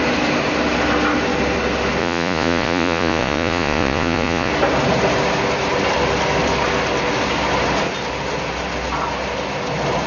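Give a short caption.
Log debarker running with logs feeding through it.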